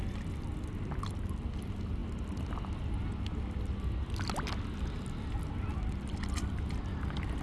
molo Audace, Trieste, Italy - gentle waves
project ”silent spaces”
5 September 2013, ~21:00